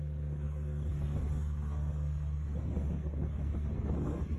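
Small aluminium fishing boat's outboard motor running steadily underway, a constant low hum, with wind buffeting the microphone and choppy water rushing and splashing against the hull.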